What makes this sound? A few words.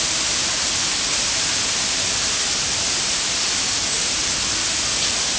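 background noise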